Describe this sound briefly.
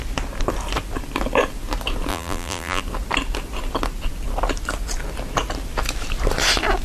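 Close-miked biting and chewing of a large green-crusted pastry with a soft purple-and-white filling: a continuous run of crisp crunchy clicks and crackles.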